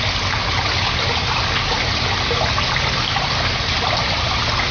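Steady trickle of running water, an even, unbroken splashing.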